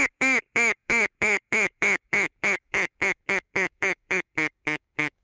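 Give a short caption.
Mouth-blown duck call imitating a hen duck's quacking, used to call ducks in to decoys: a few single quacks.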